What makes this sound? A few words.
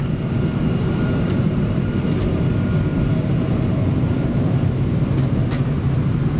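aircraft cabin ventilation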